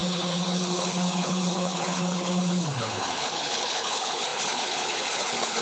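Concrete paving machine running, its bank of immersion poker vibrators in the fresh concrete giving a steady high hum over the machine's broad mechanical noise. About halfway through the hum slides down in pitch and dies away, as the vibrators wind down, while the machine noise carries on.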